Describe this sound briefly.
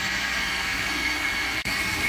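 Artillery Sidewinder X4 Pro FDM 3D printer running a print: a steady mechanical whine from its stepper motors, mixed with cooling-fan noise.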